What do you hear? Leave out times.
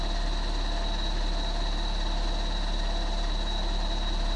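Turbocharged four-cylinder car engine idling steadily on its first start-up, with a steady high whine over the running.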